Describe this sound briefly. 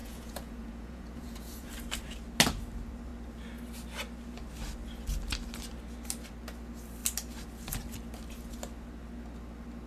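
Glossy Prizm basketball trading cards handled by gloved hands: soft clicks and rustles as the cards slide against one another while being sorted.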